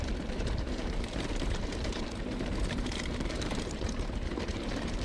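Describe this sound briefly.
Polygon T7 mountain bike riding over a loose gravel road: tyres crunching over stones with many small clicks and rattles from the bike, under a steady low wind rumble on the camera microphone.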